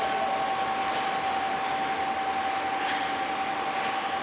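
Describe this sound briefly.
Sinc Makina USM 30 universal shredder, driven by two 30 kW electric motors, running steadily as it shreds steel bearing turnings through its screen. A steady high whine holds over a constant grinding roar.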